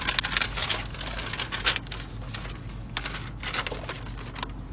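Paper instruction sheet being unfolded and handled, a run of quick crackles and rustles, over a low steady hum.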